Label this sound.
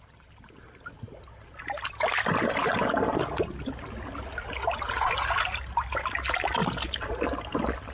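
sea waves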